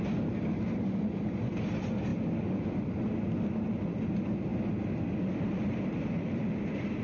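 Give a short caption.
Jet airliner cabin noise during the landing roll: engine and wheel noise with a steady hum.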